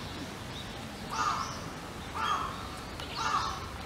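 Crow cawing three times, about a second apart, over steady outdoor background noise.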